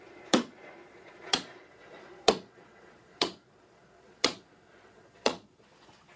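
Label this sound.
clicks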